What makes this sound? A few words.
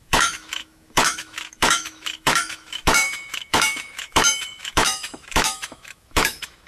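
rifle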